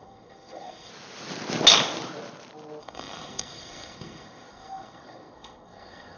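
Golf driver swung at full speed: a rising swish through the air ending in a sharp crack as the clubhead strikes the teed ball about two seconds in, followed by a fading whoosh.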